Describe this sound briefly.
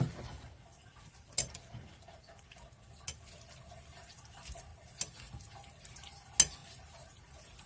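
Chopsticks tapping and clicking against a ceramic plate while picking through stir-fried pak choy: scattered light clicks.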